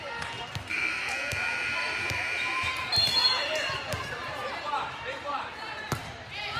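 Volleyball game sounds in a large, echoing sports hall: players and spectators talking and calling out, and a ball bouncing on the court floor. There is a short whistle blast a little before the middle and a single loud ball strike near the end.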